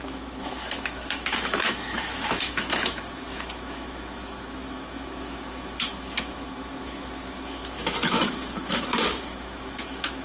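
Kitchen handling noises as an instant ramen bowl is opened: scattered small clicks and crinkles of the paper lid and packaging, with a louder sharp knock just under nine and a half seconds in.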